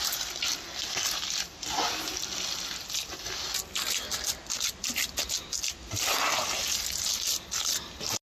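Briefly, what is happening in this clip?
A hand squeezing and kneading a moist filling of ground walnuts and chopped greens in a wooden bowl.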